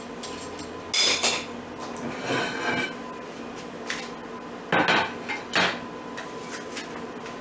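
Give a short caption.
A pizza cutter and spatula scraping and clinking against a metal sheet pan in short, irregular bursts as tortilla pizza slices are cut and lifted off. A faint steady hum runs underneath.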